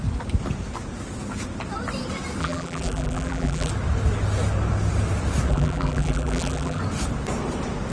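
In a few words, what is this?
wind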